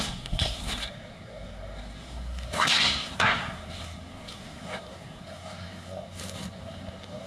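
A 30-inch shepherd's sling whooshing through the air as it is whipped round and released, twice. Each swish is followed about half a second later by a sharp crack.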